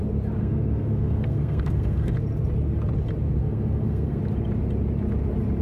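Bus running along a road, heard from inside the cabin: a steady low engine and road rumble with a few light rattles.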